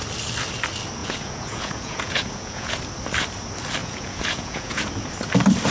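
Footsteps on pavement, short sharp steps about twice a second, over a steady high insect drone.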